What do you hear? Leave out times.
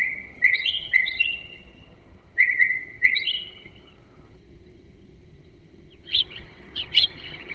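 Small birds chirping. First come groups of short chirps that slide downward in pitch. After a brief gap, a busier run of short, sharp chirps follows, spaced unevenly.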